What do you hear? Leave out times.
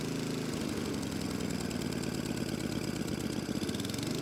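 Tecumseh engine of an Atco Balmoral 20S cylinder mower revving up to full throttle and running steadily while its carburettor screw is adjusted to cure a slight hunting, which the owner thinks needs a leaner mixture.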